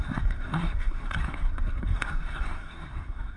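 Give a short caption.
Handling noise from a GoPro strapped onto a dog as it moves about: steady rubbing and rumbling of the camera mount against fur and harness.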